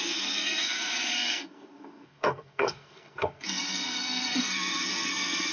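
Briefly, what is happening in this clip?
Small electric motors and plastic gears of a toy building-block robot car whirring steadily as it drives and climbs, broken by a few abrupt gaps and choppy stretches. A sharp knock.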